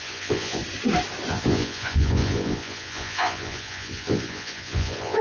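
Rustling and light knocks of cushions and bedding being handled on a fabric sofa. Near the end, a toddler's high, wavering vocalisation breaks in loudly.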